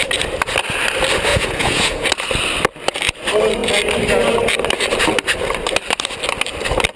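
Unicycle-mounted action camera jolting and knocking as the unicycle is ridden in a unicycle hockey game, a rapid clatter over a steady rumble. Players' voices call out in an echoing sports hall.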